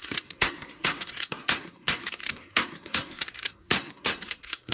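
Rapid shotgun fire from a DP-12 double-barrel pump-action 12-gauge, with shots coming about every third of a second. The string of sharp blasts is dense enough that gunfire from other shooters on the range is mixed in.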